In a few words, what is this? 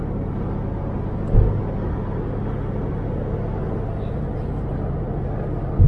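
car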